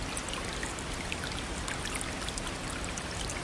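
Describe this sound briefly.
Shallow rocky stream rushing over stones in a steady flow, with many small splashes throughout.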